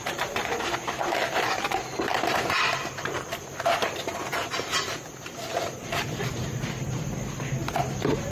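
A white plastic pipe rubbed and scraped against sandpaper in irregular strokes, then plastic pipes handled and knocked together, with two sharp knocks near the end.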